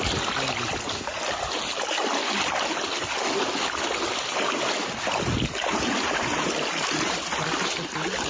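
Water splashing and sloshing as carp thrash inside a mesh keepnet held in the shallows, with a couple of heavier splashes in the second half.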